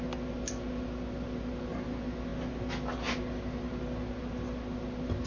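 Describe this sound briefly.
A handful of small, sharp clicks and ticks.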